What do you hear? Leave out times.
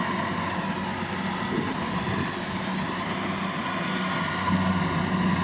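Kubota DC-70 combine harvester's diesel engine and threshing gear running steadily while it cuts rice: a continuous low hum that shifts a little in pitch and level a few times.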